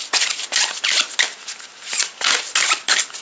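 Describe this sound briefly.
A deck of oracle cards being shuffled by hand, cards slid and dropped from one hand to the other.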